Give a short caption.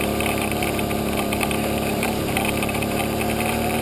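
ATV engine running steadily at cruising speed on a dirt trail.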